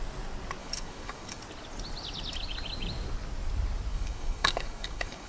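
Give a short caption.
Scattered sharp clicks and taps of a screwdriver and small metal parts being handled at a motorcycle carburettor.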